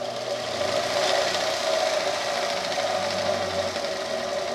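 Shop-built belt grinder driven by a converted bench grinder motor, coming up to speed over about a second and then running steadily, the abrasive belt hissing over its wheels. It is on a test run with added belt tension and electrical tape built up on the drive wheel to crown it.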